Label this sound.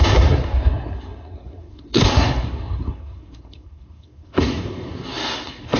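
fireworks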